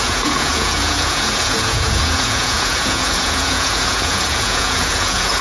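Vegetables and liquid simmering and sizzling in a cast-iron pan, a steady hiss over a low steady hum.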